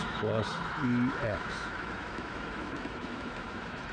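A man's voice saying 'EX' in the first second and a half, then a steady, even hiss with no distinct events.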